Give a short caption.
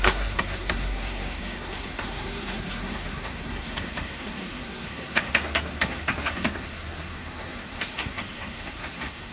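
5-inch gauge live-steam model of a Highland Railway Loch Class locomotive running away along its track, steam hissing.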